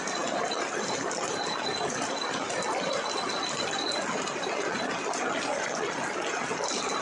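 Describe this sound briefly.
A steady, even wash of water noise with scattered small ticks.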